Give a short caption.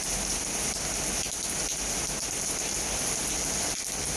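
Steady rain falling on leaves and plants, a continuous hiss with many separate drops ticking.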